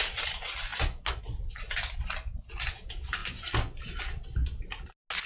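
Light, irregular clicks and rustles of trading-card boxes and foil packs being handled on a table. The sound cuts out briefly near the end.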